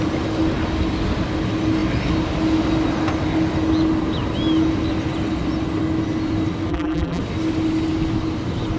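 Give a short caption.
Airbus A330-200 airliner's twin turbofan engines running at taxi power: a steady rumble with a low, steady hum through it.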